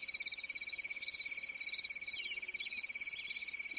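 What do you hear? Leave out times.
Insect chorus.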